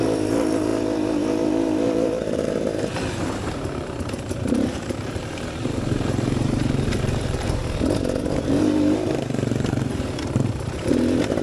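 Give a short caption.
Single-cylinder two-stroke engine of a Beta 300 Xtrainer enduro motorcycle being ridden on a dirt trail, its note rising and falling again and again as the throttle is opened and closed.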